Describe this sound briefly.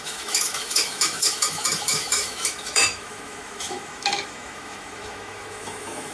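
Wire whisk beating inside a stainless steel saucepan as a fruit coulis heats.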